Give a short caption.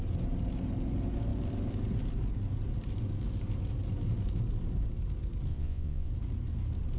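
Inside a hybrid-turbo tuned Volkswagen Polo cruising on a wet road: a steady low engine and road rumble with tyres on the wet surface.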